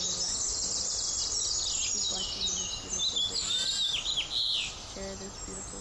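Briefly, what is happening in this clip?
A dense chorus of songbirds singing and chirping.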